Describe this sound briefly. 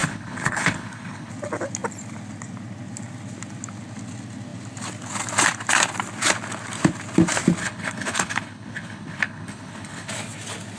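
African grey parrot chicks shuffling on newspaper bedding in a plastic box: irregular sharp clicks, taps and paper rustles.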